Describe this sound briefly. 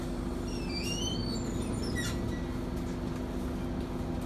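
Cabin noise of an RTS diesel transit bus: a steady drivetrain hum.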